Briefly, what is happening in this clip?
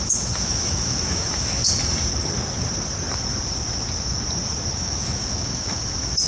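Steady high-pitched insect chorus.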